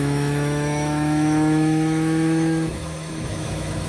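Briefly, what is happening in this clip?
Supercharged Mazda Miata's 1.8-litre four-cylinder engine making a full-throttle pull on a chassis dyno.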